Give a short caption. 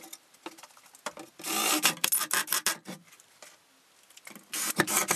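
Hand work on a plywood panel.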